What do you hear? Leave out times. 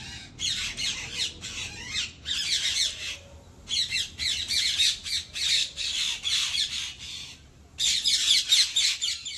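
A flock of rose-ringed parakeets squawking, many harsh calls overlapping almost without pause.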